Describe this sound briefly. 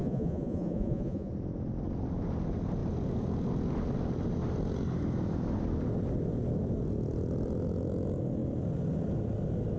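Several pit bikes' small single-cylinder engines running together in a steady, loud drone while riding, with wind noise on the bike-mounted microphone.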